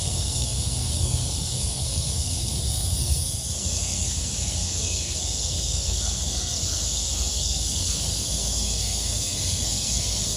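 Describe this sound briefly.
Outdoor summer ambience: a steady high insect drone with a few faint bird chirps over a low rumble.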